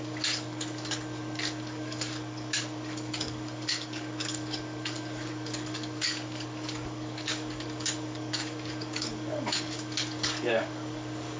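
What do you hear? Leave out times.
Nunchaku being spun and passed around the shoulders.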